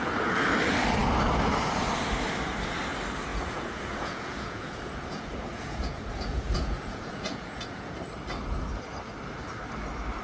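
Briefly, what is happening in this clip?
Empty freight wagons rolling past on the rails: a steady rumble of wheels with clicking over the rail joints.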